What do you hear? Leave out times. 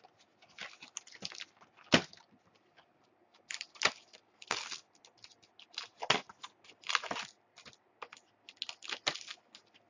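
2013 Playbook football card packs being torn open and the cards handled: wrappers tearing and crinkling, cards clicking and sliding against each other in quick runs.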